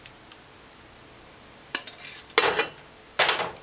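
Metal ladle knocking and scraping against a ceramic bowl as stew is served into it: a sharp click about two seconds in, then two louder scrapes in the last second and a half.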